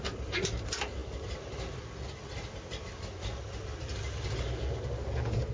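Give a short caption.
Ford Mustang 5.0 V8 running at a steady idle.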